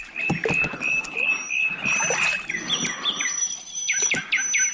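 Water splashing and light knocks around a small boat as a small hooked catfish is brought up to the surface on a set line. High, thin, steady night-time calls carry on behind, with a run of quick falling chirps near the end.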